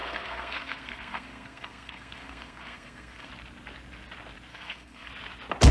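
Scuffling footsteps and light knocks of a fistfight over the steady hiss of an old TV film soundtrack, with one loud thud at the very end as a fighter falls to the ground.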